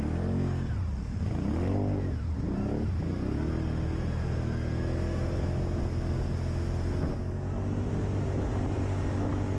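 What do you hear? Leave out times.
Can-Am ATV engine revving hard under load through deep mud water.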